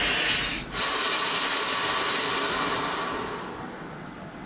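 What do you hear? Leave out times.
A person blowing up an inflatable airplane by mouth. A breath is drawn in.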